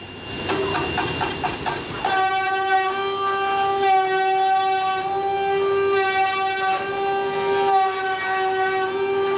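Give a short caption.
CNC 5-axis carving and sawing machine's spindle cutting a plastic suitcase shell.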